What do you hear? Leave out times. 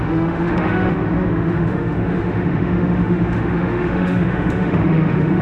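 Mini stock race cars' four-cylinder engines running together in a steady drone.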